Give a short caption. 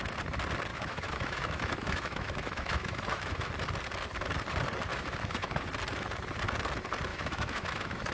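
JR West 115-series electric train running at speed, heard through an open window: a steady rush of wind and rail noise over a low rumble from the wheels.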